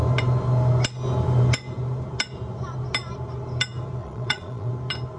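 Hand hammer striking a steel rod at a furnace mouth: nine even blows, about one every 0.7 s, each with a short metallic ring. Under them runs a low steady hum that drops away about one and a half seconds in.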